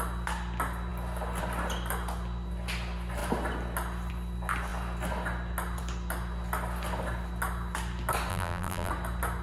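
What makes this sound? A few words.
table tennis ball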